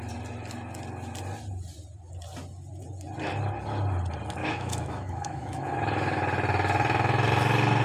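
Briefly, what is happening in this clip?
Road traffic.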